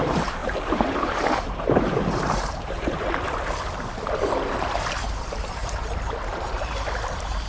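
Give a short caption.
Shallow river water flowing and lapping close by, with irregular small splashes, over a steady low wind rumble on the microphone.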